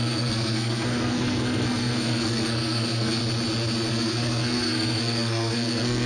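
Multirotor drone's electric motors and propellers running steadily in flight: a loud, even hum with a thin high whine above it.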